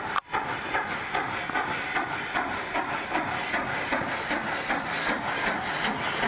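Steam locomotive No. 9 working a passenger train past at close range: rhythmic exhaust chuffs, about two and a half a second, over a steady hiss of steam. There is a brief break about half a second in.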